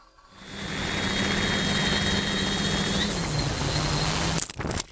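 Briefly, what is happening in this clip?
Quadcopter's electric motors and propellers running loudly with a steady hum and a high whine, heard from the onboard camera with rushing air as it flies low.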